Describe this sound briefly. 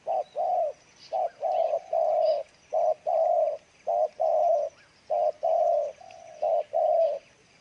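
Spotted dove cooing hard: rapid runs of short, low coo notes in long bouts with a couple of brief pauses, the excited display coo Vietnamese keepers call "gù".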